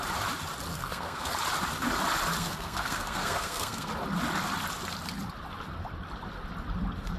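Small waves lapping at a rocky lakeshore around a seated bather, with wind rumbling on the microphone; the water sound softens about halfway through.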